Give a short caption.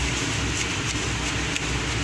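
Hot oil sizzling steadily as triangular sambusas deep-fry in a pan, with a steady low hum underneath.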